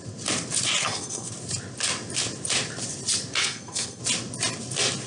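A tarot deck being overhand-shuffled by hand: a run of irregular sharp card snaps and taps, about two a second, as packets of cards drop from one hand onto the other.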